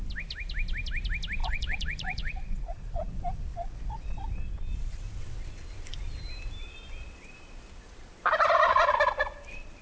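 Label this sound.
wild turkey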